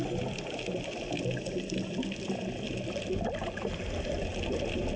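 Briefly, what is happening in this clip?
Underwater recording of a scuba diver breathing through an Atomic Aquatics B2 regulator, with repeated bursts of exhaled bubbles over muffled water noise.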